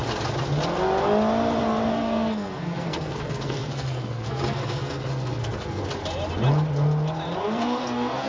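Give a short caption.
Ford Escort RS 2000's Cosworth BDA twin-cam four-cylinder rally engine heard from inside the car, revving up through the gears and falling back again and again as the driver lifts and brakes for corners. Gravel and road noise run underneath.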